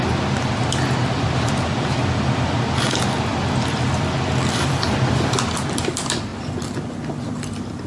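Close-mic eating sounds: chewing a mouthful of macaroni and cheese, with scattered sharp clicks and taps and a small cluster of them about five and a half seconds in, over a steady low hum that drops away soon after.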